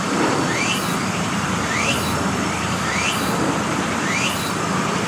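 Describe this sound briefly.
Insects calling.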